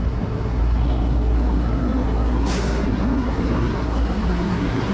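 A heavy vehicle's engine rumbling close by in street traffic, with a short, sharp air-brake hiss about two and a half seconds in. The low rumble drops away about four and a half seconds in.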